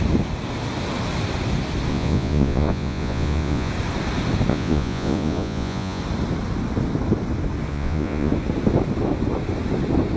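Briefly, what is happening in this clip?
Rough surf breaking and washing up a sandy beach, with wind buffeting the microphone in uneven gusts.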